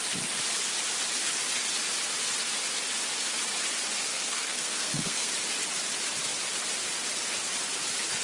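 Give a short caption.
Heavy downpour: a steady, dense hiss of rain pouring onto pavement, lawns and cars. A few short low bumps stand out above it.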